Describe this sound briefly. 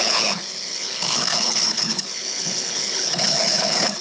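A power drill running in a string of bursts, its high whine changing pitch under load between them.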